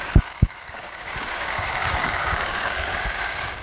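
Battery-powered toy stand mixer whirring steadily, with two low thumps in the first second.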